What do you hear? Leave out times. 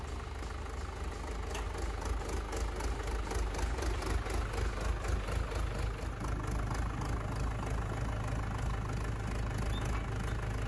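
John Deere loader tractor's diesel engine idling steadily.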